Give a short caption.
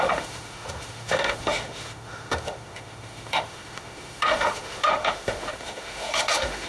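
Irregular metallic clanks of shoes and trekking poles striking the rungs of an aluminium ladder as a hiker climbs down it, a dozen or so knocks, several ringing briefly.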